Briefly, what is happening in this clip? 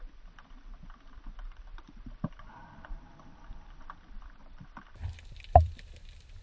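Underwater sound picked up by a camera in a waterproof housing while snorkelling.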